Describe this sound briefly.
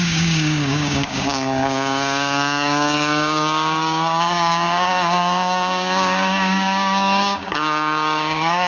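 Peugeot 206 rally car's engine driven hard on a rally stage, its pitch climbing and dropping as the driver works through the gears and lifts off.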